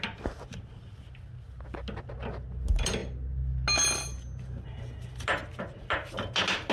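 Steel wrench clinking and clicking on a go-kart tie rod's jam nut as the nut is worked loose, with one ringing metal clank about three and a half seconds in and quicker clicks near the end.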